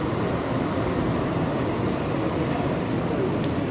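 Model train running past on its track, with a steady rattling rumble over the general hubbub of a busy exhibition hall.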